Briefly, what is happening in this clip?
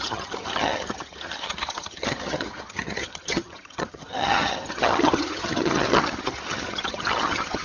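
Shallow icy stream water sloshing and splashing as a rubber-gloved hand clears broken ice from it, with many small clinks and crunches of ice shards.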